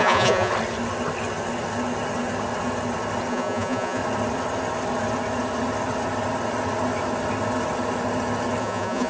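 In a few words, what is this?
toilet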